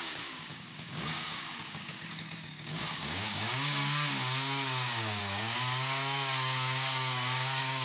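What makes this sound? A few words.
chainsaw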